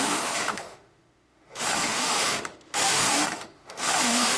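Carriage of a flatbed knitting machine pushed back and forth across the needle bed, knitting a row on each pass: four rattling sweeps of under a second each, with a second's pause after the first.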